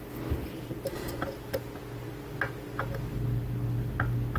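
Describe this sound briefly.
Steel lock picks clicking and clattering against a lock cylinder and each other as picks are swapped.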